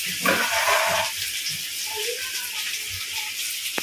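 Steady, faint sizzling of food frying in a steel kadhai on a gas stove.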